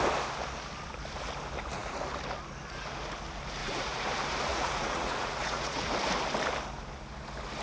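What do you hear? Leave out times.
Small waves breaking gently and washing up a sandy beach.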